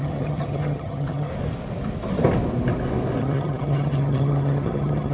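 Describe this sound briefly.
Heritage tram running on its rails.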